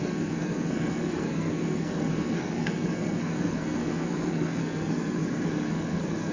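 A steady low machine hum, with one sharp tap near the end from the spatula striking the steel pot.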